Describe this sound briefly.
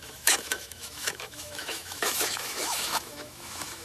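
Handling noise from a wooden beehive frame strung with wire: scattered taps, clicks and rustles as the wired frame is gripped and squeezed to tighten its wires.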